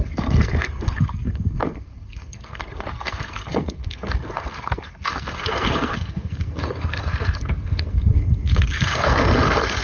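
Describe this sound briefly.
Irregular splashing and sloshing of river water as carrots are washed by hand in a plastic basin dipped in a shallow stream.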